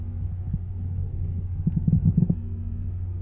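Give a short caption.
Muffled low rumble of lake water moving around an action camera held underwater in its waterproof housing, with a faint steady high whine.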